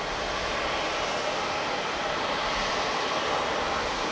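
Airbus A350-900's Rolls-Royce Trent XWB turbofan engines running steadily as the airliner taxis, giving an even jet rush.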